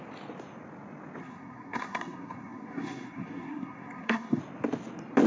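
A plastic bucket handled on a sign panel laid over gravel: a few separate sharp knocks and clunks, the loudest about five seconds in, over a steady low background hiss.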